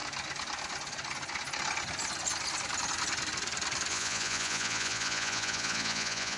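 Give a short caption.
Fiat tractor's diesel engine running with a fast, clattering knock.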